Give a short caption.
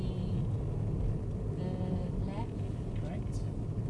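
Steady low road and engine rumble inside the cabin of a moving car, with voices talking on and off over it.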